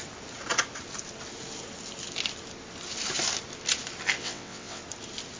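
Hands rubbing dry seasoning into raw pork ribs on a foam meat tray: faint rustling and handling noise with scattered light taps and crackles, the sharpest just after the start.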